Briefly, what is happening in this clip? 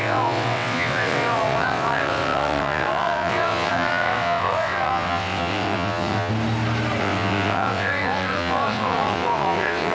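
Several car engines running and revving unevenly as the cars slide around an oval on rear rims fitted with welded steel plates instead of tyres, over crowd voices.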